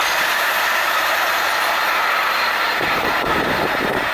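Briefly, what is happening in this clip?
A train rolling past on the rails, its wheels squealing and the cars clattering.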